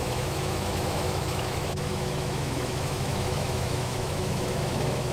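Steady rushing water, an even loud wash of noise that does not change, with low held tones underneath.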